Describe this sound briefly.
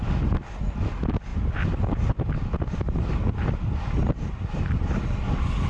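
Steady wind noise buffeting the microphone of a handlebar-mounted camera on a road bike moving at about 40 km/h.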